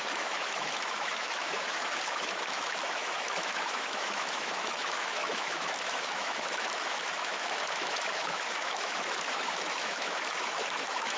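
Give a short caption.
Steady sound of flowing water, like a small stream, an even hiss with fine faint ticks and no change in level.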